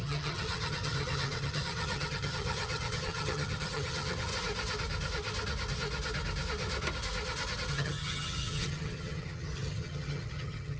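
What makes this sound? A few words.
truck engine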